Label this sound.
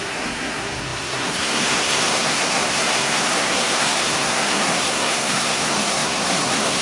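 waterfall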